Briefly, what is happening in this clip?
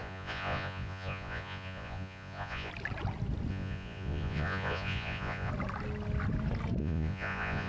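Hands splashing and groping in shallow muddy ditch water in short, scattered bouts, with grass rustling.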